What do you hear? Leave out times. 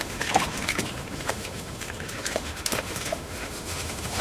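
Beagles snuffling and rustling through dry brush and leaves close by, with scattered crackles of twigs, as they cast about for the rabbit's lost track.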